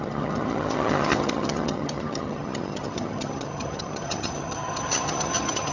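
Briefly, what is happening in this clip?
Autorack freight train rolling past.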